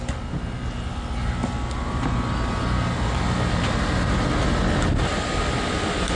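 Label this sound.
heat pump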